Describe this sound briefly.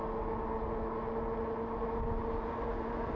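Rad Rover fat-tyre e-bike cruising on pavement under pedal assist: a steady whine from its 750-watt rear hub motor and 4-inch tyres, over a low rumble of wind and road.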